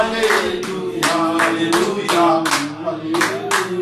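Hands clapping in a steady rhythm, several claps a second, under sung voices of a praise chorus.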